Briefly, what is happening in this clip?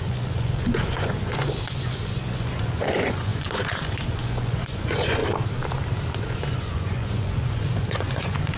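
Handling noise of food preparation: irregular clicks, rustles and light knocks as sliced vegetables are dropped into a disposable bowl around a cooked lobster and a metal spoon is worked into it, over a low steady hum.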